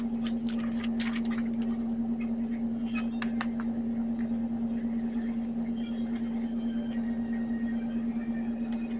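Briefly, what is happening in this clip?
A steady low hum.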